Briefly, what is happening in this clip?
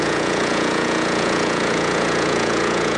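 Harbor Freight bandsaw sawmill's small gasoline engine running steadily.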